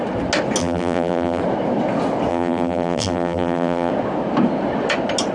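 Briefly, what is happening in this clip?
Boat motor running steadily under way, with water rushing past the hull. Scattered sharp clicks and knocks come over it.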